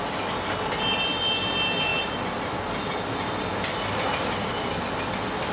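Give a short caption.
A steady, even rushing hiss of background noise.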